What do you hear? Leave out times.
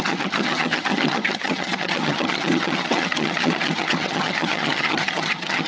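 A'ama crabs rattling and clattering against each other and the sides of a closed container as it is shaken hard to toss them in poke sauce: a dense, rapid crackle of clicks.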